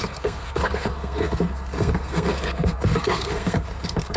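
Irregular light knocks and clicks of a replacement pedal assembly being handled and worked by hand, with a low steady hum underneath.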